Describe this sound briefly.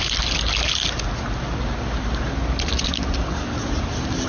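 A small bass splashing at the surface of a shallow creek as it is reeled in and grabbed by hand.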